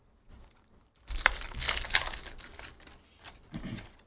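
A foil trading-card pack wrapper being torn open and crinkled in the hands: a crackling rustle that starts about a second in and dies away over the next two seconds.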